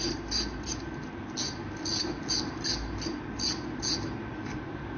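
Light, even clicking from a Shimano Sustain C5000XG spinning reel being worked by hand as it is opened, about three clicks a second, stopping about four seconds in.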